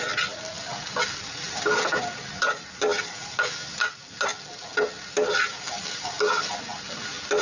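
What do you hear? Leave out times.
Okra stir-frying in a frying pan.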